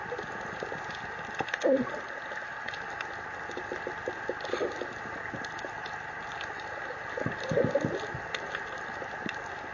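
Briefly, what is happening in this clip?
Underwater coral reef ambience picked up by a submerged camera: a steady hiss with scattered faint crackling clicks.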